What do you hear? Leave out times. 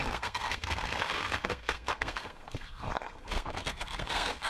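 Close-miked crunching and chewing of matcha-dusted shaved ice, a dense run of sharp crackles and crunches.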